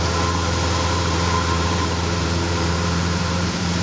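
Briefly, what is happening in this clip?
Single-engine piston light aircraft's engine and propeller, heard inside the cabin in cruise flight: a loud, steady drone that does not change.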